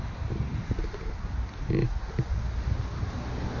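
Wind rumbling on the camera microphone while walking outdoors, with one short sound about halfway through.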